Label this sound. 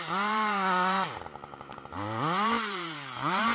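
chainsaw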